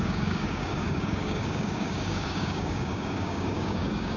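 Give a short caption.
Heavy diesel trucks, Mitsubishi Fuso and Hino among them, pulling slowly up a steep grade under load, making a steady low engine drone, with other road traffic passing.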